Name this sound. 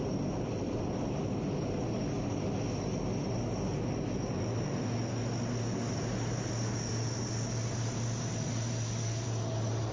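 turboprop aircraft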